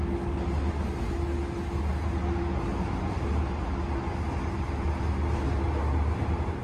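Diesel engine of an NSB Di 4 locomotive (an EMD 16-645 V16 two-stroke) working hard, heard from the coach gangway right behind it as a loud, steady low drone with a steady higher tone. The sound falls away just before the end.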